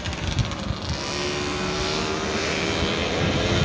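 SNCF electric locomotive running light, approaching: a steady whine with hiss that grows slowly louder as it nears.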